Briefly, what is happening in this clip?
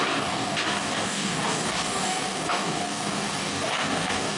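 Hitachi EX120 hydraulic excavator working: a steady diesel engine hum and hydraulic hiss, broken by irregular clanks and scrapes as the bucket and boom dig and dump soil.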